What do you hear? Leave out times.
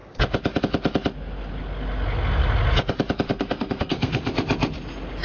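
Belt-fed machine guns firing blanks in repeated short bursts of rapid automatic fire.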